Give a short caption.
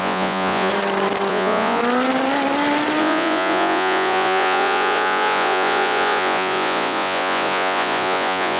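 JSB1000 superbike engine at race pace, heard from the bike itself over strong wind rush.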